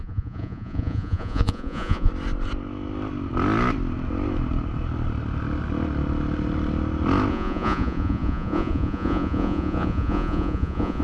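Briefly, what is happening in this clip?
Trail motorcycle engine revving up and down as it rides a rough dirt trail.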